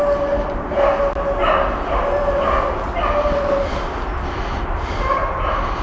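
Young rabbit-hunting hounds baying on a rabbit's trail: a string of long, steady-pitched bawls, one after another with short breaks.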